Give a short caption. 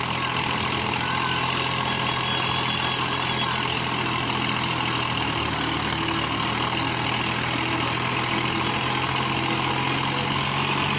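New Holland 5510 tractor's three-cylinder diesel engine running steadily under load while driving a rotavator through the soil.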